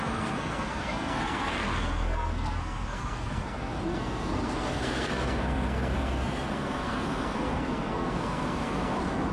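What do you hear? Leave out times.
Road traffic running along a town street, with cars passing close by.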